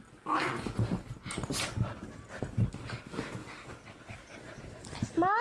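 Small dogs moving about on a fabric couch: soft breathy snuffles, rustling and a few sharp clicks. A loud voice with a rising-and-falling pitch cuts in near the end.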